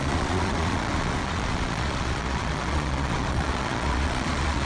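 Steady outdoor city noise in a summer thunderstorm: an even hiss of rain and traffic, with wind rumbling on the microphone.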